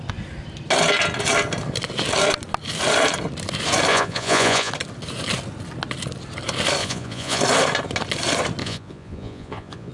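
Charcoal and burning embers being shifted and scraped with a wooden stick: a run of crunching, rattling scrapes that stops about eight and a half seconds in.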